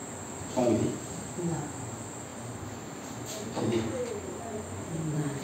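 A steady high-pitched insect trill, like crickets, in the background, with a few short voiced sounds from people in the room, the loudest about half a second in.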